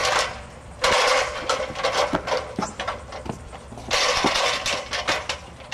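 Aluminium extension ladder rattling and clanking as it is lifted, carried and set against a wall, with two long stretches of rattling and several sharp knocks of the rungs and rails in between.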